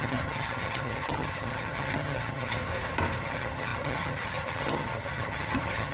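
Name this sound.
lathe turret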